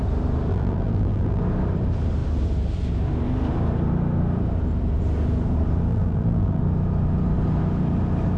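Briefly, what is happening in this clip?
Side-by-side off-road vehicle's engine running steadily under way over a rough dirt trail, heard from the driver's seat, with a few short knocks from the bumps.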